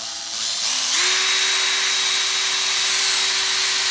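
Power drill spinning up over about the first second, then running at a steady speed with a constant whine. It is turning the crankshaft of a small wooden model V8 engine, driving the engine's rubber belt and wooden pulleys.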